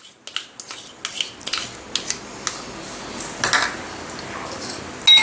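A spoon tapping and scraping yogurt out of a plastic bowl into a glass bowl, a run of light clicks and a short scrape. Near the end, one sharp clink that rings briefly, as kitchen dishes knock together.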